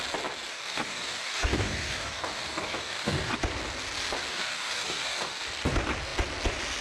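Aerial fireworks shells bursting in a display, one deep boom about every second, over a steady crackle from the burning stars.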